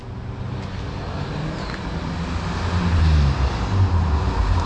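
1988 BMW 535is straight-six engine running as the car approaches, growing louder from about three seconds in.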